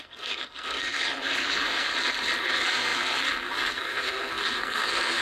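A small handheld frother whirring in a cup of coffee, blending in the creamer. It starts with a couple of brief stutters, runs steadily for about five seconds, then cuts off.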